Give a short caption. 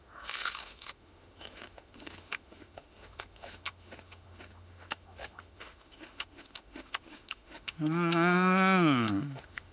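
Crunchy biting and chewing of a firm raw green fruit eaten with chili sauce: many sharp crunches and mouth clicks.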